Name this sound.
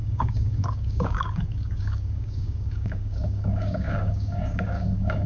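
pouring water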